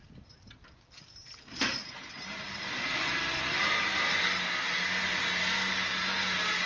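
Hydraulic pump on a horse-pulling dynamometer truck droning with a steady whine as a team of draft horses drags the truck, the pump braking it to hold the pulling load. It comes in with a sharp knock about one and a half seconds in and grows louder, after a few light clinks before it.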